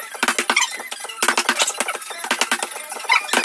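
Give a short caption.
Boxing gloves smacking into padded focus mitts: many sharp slaps in quick combinations of two or three punches, with short pauses between combinations.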